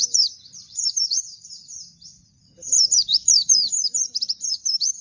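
A Bustomi-type white-eye (pleci) sings in rapid 'nembak' runs of high, sharp, downward-sliding notes. The runs come in bursts, with a brief gap about two and a half seconds in, followed by a loud run.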